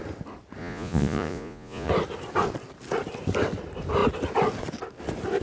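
Belgian Malinois panting faintly in short, quick breaths during ball play.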